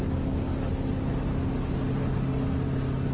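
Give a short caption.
Motorboat under way at speed: its engine running with a steady drone, over the constant rush of water spraying past the hull.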